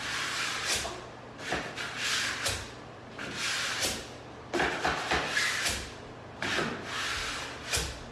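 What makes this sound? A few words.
towel wiping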